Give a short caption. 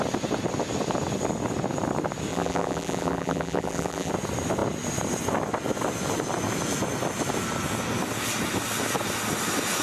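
A low-flying aircraft passing overhead.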